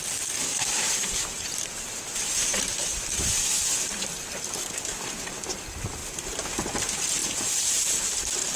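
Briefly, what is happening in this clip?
African bush elephants browsing a thorny bush close by: twigs crackling and snapping and branches rustling as they are stripped and chewed, in irregular bursts with many short sharp snaps.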